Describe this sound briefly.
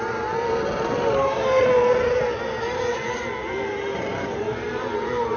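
A single small dirt-track race car's engine running hard, its pitch wavering up and down as the driver works the throttle.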